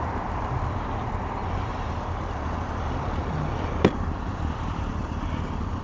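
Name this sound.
motorcycle engine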